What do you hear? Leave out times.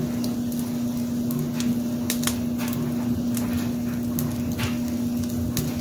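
Wood fire crackling in an open wood stove, with irregular sharp pops and snaps, over a steady low hum.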